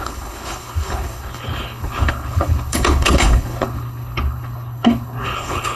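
Plastic tie hanger and clothes hangers being handled in a closet: a quick cluster of sharp clicks and clacks about three seconds in and one more click just after five seconds, with light rubbing and a faint low steady hum underneath.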